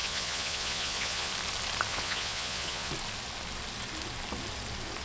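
Freshly added chopped onions sizzling in hot oil, with scattered crackles. The sizzle fades slowly as the onions are stirred with a wooden spatula.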